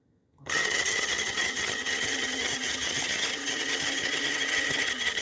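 Cosmos CB-282P plastic blender running empty: the motor starts under a second in, spins up and runs steadily with a high whine over a lower hum, very loud and noisy, then is switched off near the end and winds down.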